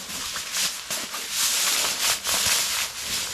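Fabric stuff sack and rolled self-inflating sleeping pad rustling and scraping in irregular strokes as the pad is pushed into the sack.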